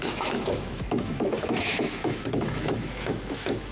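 Irregular hammer blows on wood, several knocks a second, from construction work on timber formwork.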